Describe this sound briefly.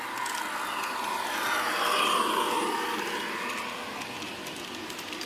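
Garden-railway model train passing close by.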